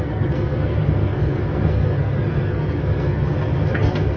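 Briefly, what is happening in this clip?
A steady mechanical hum, like a running household machine.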